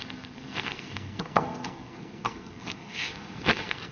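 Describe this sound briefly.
Screwdriver tip scraping and tapping along the corroded tank of a rotted-out car cooling radiator: a scatter of faint scrapes and clicks.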